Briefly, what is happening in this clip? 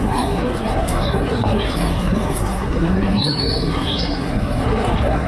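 Small birds chirping in woodland.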